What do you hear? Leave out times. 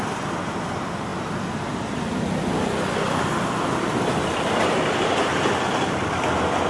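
Road traffic going by close at hand.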